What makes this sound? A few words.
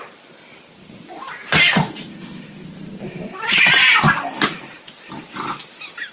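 cat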